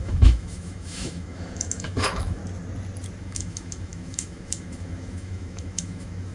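Small metallic clicks and ticks of a hex key working a set screw into an aluminium Tikka T3x trigger housing, with one sharp knock about half a second in and a short scrape about two seconds in.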